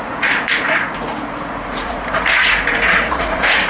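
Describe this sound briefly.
A horse nudging a hard plastic treat ball across rubber stable mats, with bursts of rattling from the treats inside as it rolls.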